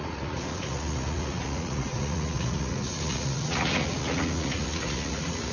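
Cabin sound of a LiAZ 5292.67 city bus standing with its YaMZ-53624 natural-gas engine idling: a steady low hum under a constant hiss, with a few light rattles about three and a half seconds in.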